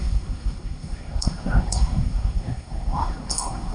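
A few faint, sharp clicks of a computer mouse, spaced apart over near-quiet room tone.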